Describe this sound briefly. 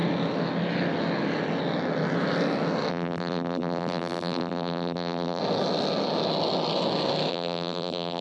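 Powerboat engine running steadily at cruising speed, a loud even drone, under a rushing hiss of water and wind.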